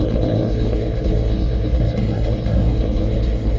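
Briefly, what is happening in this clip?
LADA 2107's four-cylinder engine idling steadily through a 60 mm aftermarket exhaust with a removable silencer insert in the tailpipe.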